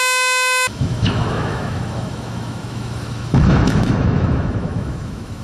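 A demolition warning horn holds one loud steady note and cuts off about half a second in. A few seconds later comes a sudden, heavy, low rumble as a steelworks chimney stack is felled, dying away toward the end.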